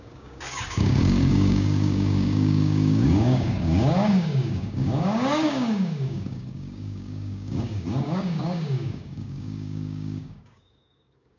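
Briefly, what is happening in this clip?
Kawasaki Z900 inline-four engine running through an SC Project replica slip-on silencer held by hand on the link pipe.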